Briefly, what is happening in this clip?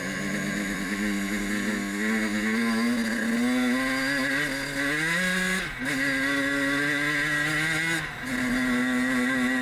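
Fantic 50 Caballero Regolarità's small two-stroke engine under way on a dirt trail.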